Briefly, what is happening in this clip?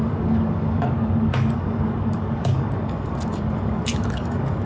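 Kitchen prep sounds.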